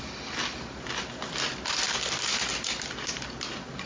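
Foil-lined Doritos chip bag crinkling as it is handled, loudest for about a second near the middle, with a few smaller rustles before and after.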